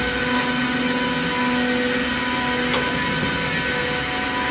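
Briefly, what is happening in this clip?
Camut Maxi 825 surface grinder running: a steady machine hum from the wheel head and table drive as the table travels back and forth under the grinding wheel.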